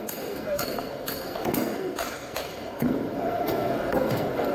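A metal rod hammering the back of a cleaver blade to drive it through a large barracuda at the cutting board. It gives about ten sharp, ringing metallic clinks, roughly two a second.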